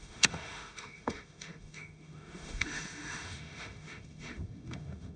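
Handling noise from a baitcasting rod and reel in a plastic fishing kayak as the reel is cranked: one sharp click about half a second in, then softer knocks a little after one second and near three seconds.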